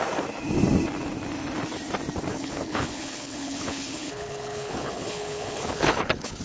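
Pressure washer running with a steady hum while spraying cleaning foam, with wind buffeting the microphone. The hum drops away about halfway, and two short higher tones come just after.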